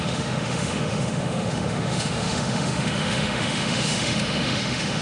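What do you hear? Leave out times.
Claas Jaguar 970 forage harvester's MAN V8 engine and chopper running under load while harvesting sorghum, with the tractor pulling the forage trailer alongside. A steady drone that does not let up.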